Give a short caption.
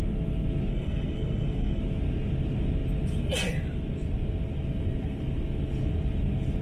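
Airbus A350-900 cabin noise: a steady low rumble of engines and airflow with a faint steady hum.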